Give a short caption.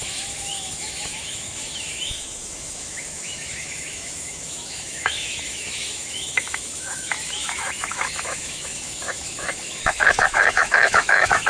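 Stone pestle knocking repeatedly in a granite mortar as garlic is pounded, over birdsong and a steady insect drone.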